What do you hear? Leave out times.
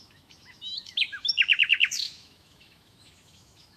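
Common nightingale singing.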